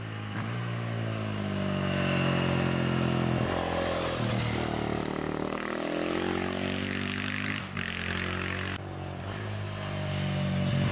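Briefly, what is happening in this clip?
Honda XR650R's big single-cylinder four-stroke engine, the supermoto ridden hard through bends, its revs rising and falling over and over.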